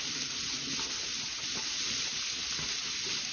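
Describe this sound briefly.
Sliced onions frying in a little oil in a wide aluminium pan: a steady sizzle.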